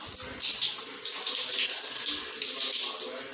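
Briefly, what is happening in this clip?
Shower water running from a handheld shower head, the spray hissing onto wall tiles and swelling and dipping as it is moved about.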